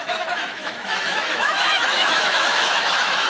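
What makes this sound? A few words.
audience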